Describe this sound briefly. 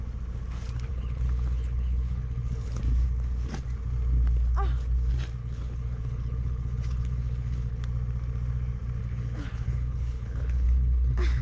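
A tipped-over motor scooter's engine idling steadily, with scattered knocks and scrapes and a few short strained vocal sounds as the rider works to pull her trapped foot free from under the fallen scooter.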